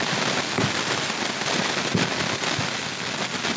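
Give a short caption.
Computer mouse clicks.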